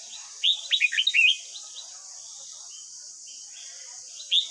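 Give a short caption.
Red-whiskered bulbul singing.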